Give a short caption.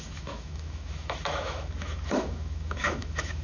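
Baseball trading cards being handled and sorted on a wooden tabletop.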